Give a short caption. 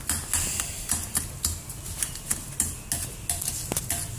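Small metal hand whisk beating a soft butter, sugar and egg mixture in a glass bowl.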